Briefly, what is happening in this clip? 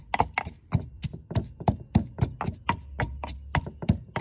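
Wooden pestle pounding chillies and garlic in a wooden mortar.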